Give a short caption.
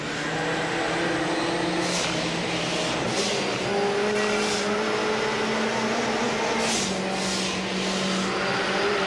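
In-car sound of a VW Polo race car's engine running hard on a hill-climb run, its pitch shifting in steps through the gears.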